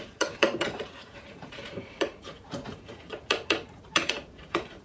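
Metal teaspoon clinking and scraping against the inside of a ceramic mug while stirring bird seed into melted lard: irregular sharp taps, about one or two a second.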